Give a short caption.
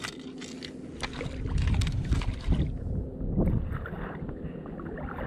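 Water splashing and sloshing as a just-caught smallmouth bass is landed and handled, with scattered knocks and clicks.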